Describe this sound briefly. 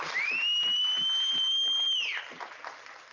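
Small audience clapping and cheering.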